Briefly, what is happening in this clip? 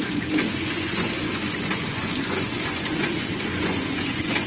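NH-S500 horizontal flow wrapper running steadily while wrapping snack cakes: a continuous mechanical clatter of fine ticks over a steady high hiss.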